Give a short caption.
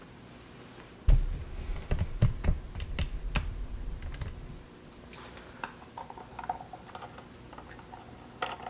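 Clicks and knocks of hands handling bench test equipment, changing cable connections back to the frequency counter.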